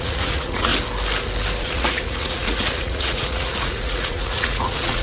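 Hands in thin plastic gloves tossing a leafy herb salad: soft, irregular crinkling and rustling of glove plastic and leaves, with a few small clicks.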